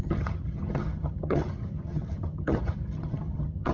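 Hands kneading soft bread dough in a large plastic bowl: irregular soft knocks and squelches, with three stronger thumps a little over a second apart in the second half, over a steady low hum.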